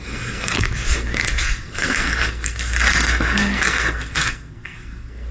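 Plastic bag rustling and crinkling as it is handled, with a few sharp clicks and knocks, the clearest about half a second in.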